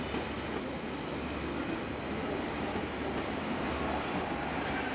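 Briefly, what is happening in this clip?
A pair of coupled TGV trainsets rolling past at close range: a steady rumble of wheels on rail.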